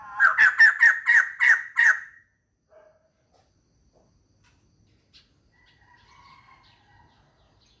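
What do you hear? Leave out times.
Female white-crested laughingthrush giving loud laughing calls, calling for a mate, in three bouts. The first is a rapid run of sharp notes.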